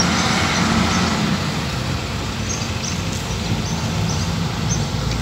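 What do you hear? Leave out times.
Open-air ambience: a steady hiss of outdoor background noise with small birds chirping here and there.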